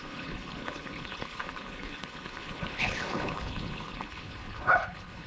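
Light rain falling on lake water: a faint, steady patter of many small raindrops.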